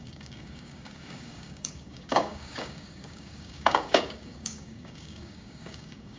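Aluminium front-wheeled walker clacking on a hard floor as it is moved along step by step: a handful of sharp knocks between about one and a half and four and a half seconds in, the loudest pair around three and a half seconds in, over a low steady room hum.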